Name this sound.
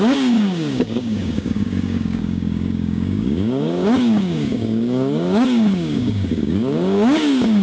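motorcycle engine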